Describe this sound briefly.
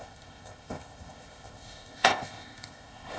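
Pencil drawing on paper: scattered short scratchy strokes.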